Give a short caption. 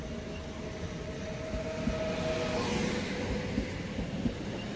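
Koleje Śląskie electric multiple unit running past along a platform.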